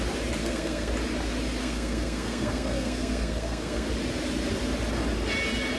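Spindleless veneer peeling lathe running steadily as it peels pine into 0.3 mm face veneer, a continuous mechanical hum and rumble. A brief higher whine comes in near the end.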